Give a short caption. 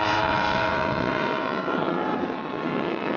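Engine and propeller of a radio-controlled fibreglass Pitts biplane model in flight overhead.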